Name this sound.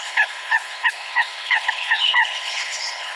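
sparrowhawk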